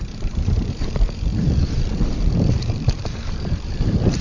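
Mountain bike rolling down a dirt singletrack: wind rumbling on the microphone over the tyre noise, with scattered clicks and rattles from the bike.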